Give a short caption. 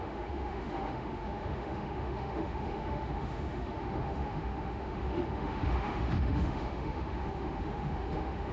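Interior running sound of a JR East E233 series 0 electric commuter train at speed.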